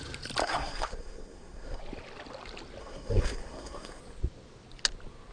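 Creek water splashing and sloshing as a small smallmouth bass is released back into the water. A louder thump comes about three seconds in, and a sharp click near the end.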